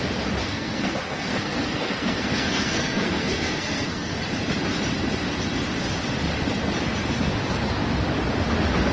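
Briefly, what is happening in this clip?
Freight cars of a manifest train rolling steadily past, their steel wheels rumbling and clacking along the rails.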